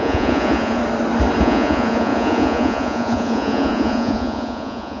Soundscapes > Urban
ratikka14 copy
traffic, tram, vehicle